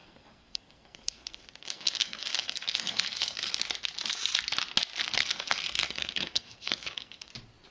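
Foil Yu-Gi-Oh booster pack being opened by hand, its wrapper crinkling in a dense crackle from about one and a half seconds in until near the end.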